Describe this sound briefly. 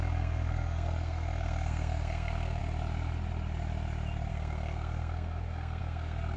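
Eicher diesel tractor engine running steadily as the tractor ploughs through wet mud, with only slight rises and falls in level.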